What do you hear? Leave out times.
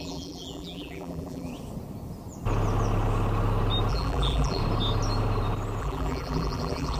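Songbirds chirping and singing from riverside woodland.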